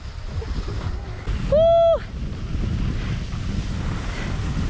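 Wind buffeting the microphone in a steady low rumble, cut about two seconds in by one short, high-pitched whoop that swoops up, holds for about half a second and drops away.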